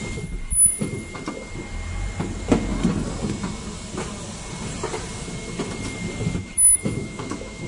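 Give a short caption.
Fully automatic N95 cup mask machine running.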